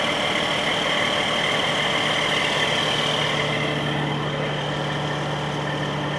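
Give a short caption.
Truck engine idling steadily.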